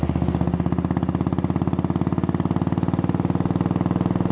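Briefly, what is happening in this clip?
Junak M10 motorcycle's single-cylinder four-stroke engine running steadily under way.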